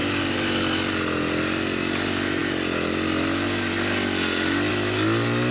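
Honda XR100 dirt bike's single-cylinder four-stroke engine running steadily as it rides through snow, its pitch rising and falling with the throttle and climbing near the end.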